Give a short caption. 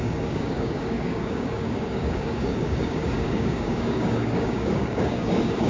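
A train rolling past.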